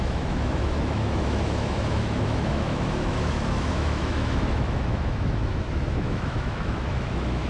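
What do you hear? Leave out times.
Go-kart engine running at racing speed, its drone mixed with heavy wind buffeting on the onboard microphone.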